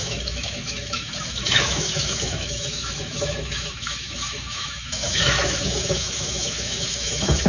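Water running from a kitchen tap as a large glass jar is rinsed out in the sink, the flow swelling in stretches and shutting off just before the end.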